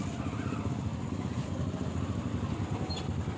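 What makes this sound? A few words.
motorcycle engine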